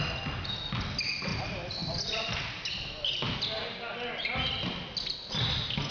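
Sneakers squeaking on a hardwood gym floor, many short high squeaks in quick succession, with a basketball bouncing on the floor.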